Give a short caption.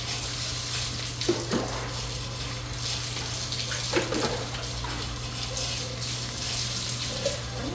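Water poured from a plastic pitcher splashing onto a wet dog's coat and the concrete floor during a bath, with a few short knocks.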